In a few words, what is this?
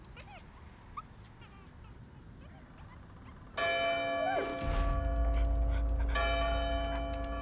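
church bell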